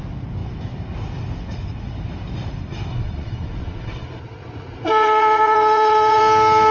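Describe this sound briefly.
Freight train of open-top wagons passing close by, the wheels clattering over rail joints.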